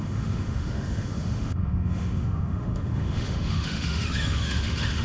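Wind buffeting the microphone out on open water, a steady low rumble. Faint warbling tones that rise and fall over and over come in during the last two seconds.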